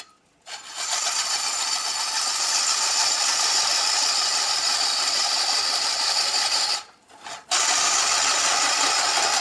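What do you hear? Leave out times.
Large wood lathe with a turning tool cutting and scraping the spinning wooden blank.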